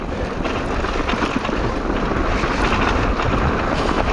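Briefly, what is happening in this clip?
Wind rumbling on the microphone while riding a mountain bike over rough ground, with scattered small rattles and clicks throughout.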